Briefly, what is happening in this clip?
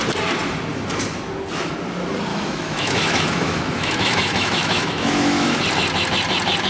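Twin-needle post-bed industrial sewing machine stitching leather with thick thread. It runs in three main stretches of rapid, even stitching, with pauses between them.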